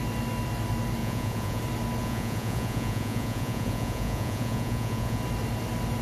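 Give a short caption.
Industrial washing machine running with its drum turning: a steady loud mechanical hum with a few constant higher whining tones over it.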